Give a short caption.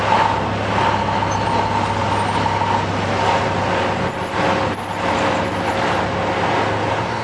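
Steady din of heavy vehicle engines and road traffic, with a fire truck's diesel engine running.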